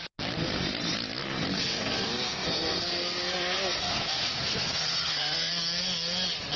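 Small off-road engines revving up and down as they ride: a dirt bike, then, after a brief dropout about half a second in, ATVs (quads) with a dirt bike among them.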